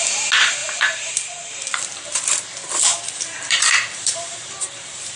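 Several sharp clinks and knocks of kitchen utensils against cookware, spread over a few seconds, over a faint steady hiss.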